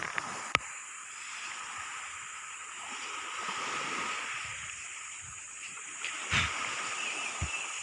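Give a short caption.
Small waves washing onto a sandy beach, swelling and easing, with a few sharp knocks.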